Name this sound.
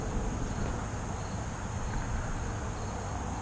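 kubb batons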